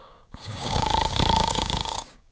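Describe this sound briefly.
A person snoring.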